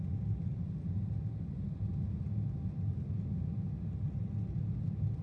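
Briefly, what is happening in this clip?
Cabin noise of an Embraer 190 in its climb after takeoff: a steady low rumble from its CF34 turbofan engines and the airflow, with a faint steady whine above it.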